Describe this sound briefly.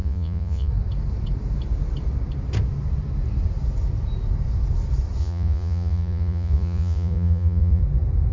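Car driving, with steady low road and engine rumble heard from inside the cabin.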